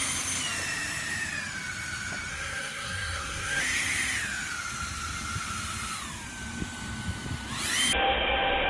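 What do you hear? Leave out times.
High-pitched electric whine from an RC buggy with a ducted-fan (EDF) jet, its pitch rising and falling with the throttle.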